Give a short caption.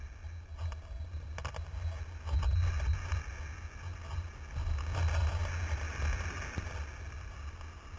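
Wind buffeting the microphone of an action camera mounted on a windsurfing rig, a heavy low rumble, with the hiss of water rushing past the board that swells and fades. Several sharp thumps come as the board slaps over the chop.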